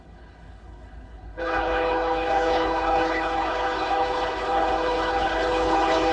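An Ontario Northland diesel locomotive's air horn sounds one long blast of several notes at once. It starts abruptly a little over a second in, holds steady for about five seconds and cuts off just before the end. A faint low rumble comes before it.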